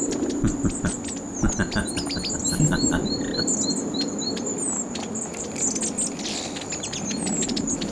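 Woodland ambience: a small bird giving short chirps, several a second, over a steady high insect trill. A few sharp clicks or knocks come between about a half and two seconds in.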